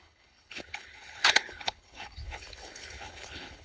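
Dog scratching and shuffling on dry grass and dirt while digging, with a few short scratchy sounds about one and a half seconds in, then a faint low rumble.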